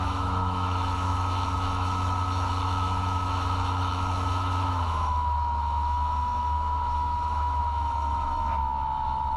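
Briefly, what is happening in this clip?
Apprentice S15e's brushless electric motor and propeller whining from the onboard camera, with wind rushing over the microphone.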